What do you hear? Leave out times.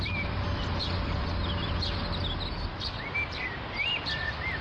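Birds chirping and singing, many short high calls throughout, over a steady outdoor background noise.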